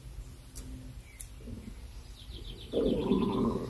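A faint bird chirping in the background, a quick run of short high notes near the end, over a low steady hum. A louder low rustle comes in the last second.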